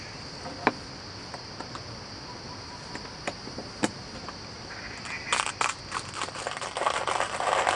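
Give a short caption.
Steady high-pitched insect chorus.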